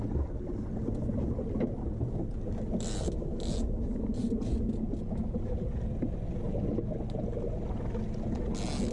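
Steady low rumble of a small boat under way, its outboard motor running under wind and water noise. A few short hissing bursts come about three seconds in and again near the end.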